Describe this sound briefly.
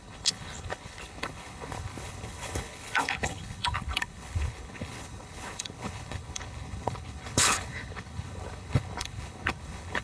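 Occasional sharp clicks and taps from putting on a golf green.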